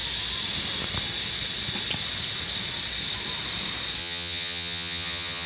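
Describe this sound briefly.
Wood fire burning in a homemade 55-gallon barrel furnace: a faint, steady sizzling hiss with a few small crackles.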